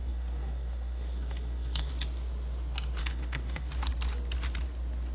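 Computer keyboard typing: a run of irregular keystroke clicks starting about one and a half seconds in, over a steady low hum.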